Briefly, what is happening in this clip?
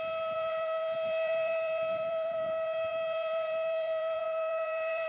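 Federal Signal Thunderbeam 12-port tornado siren sounding one loud, steady tone that holds its pitch throughout, with a rich stack of overtones.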